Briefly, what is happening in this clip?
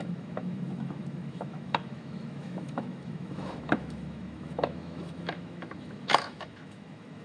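Scattered clicks and knocks of metal being handled as a seat belt pretensioner is clamped into a bench vise and wired up. There are about a dozen, several of them sharp, over a steady low hum.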